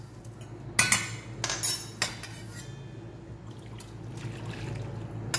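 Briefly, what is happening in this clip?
Tea poured from a stainless-steel saucepan through a small mesh tea strainer into a steel pot, with repeated sharp clinks and knocks of the steel vessels, spoon and strainer against each other.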